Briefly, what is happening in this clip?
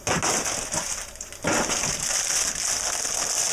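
Packaging crinkling and rustling as a new computer power supply is taken out of its box and handled, with many short clicks and knocks throughout.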